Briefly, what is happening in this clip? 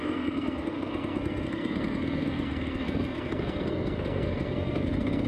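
Motorcycle engine running steadily under way.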